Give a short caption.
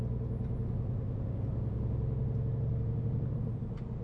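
Scania P410 truck's diesel engine running under way, heard from inside the cab.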